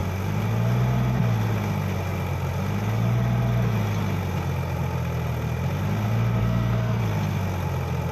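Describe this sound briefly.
Sonalika DI 750 RX tractor's diesel engine running under load as it drags its tipped-up trolley through loose soil.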